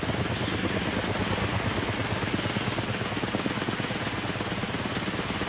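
Kaman K-MAX K-1200 intermeshing twin-rotor helicopter hovering overhead with a tree slung on a long line, its turbine and counter-rotating rotors making a loud, steady noise with a fast, even rotor chop.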